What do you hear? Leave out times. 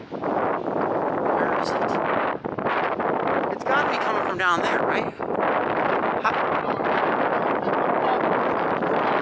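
Wind rushing over the microphone, a loud, steady noise.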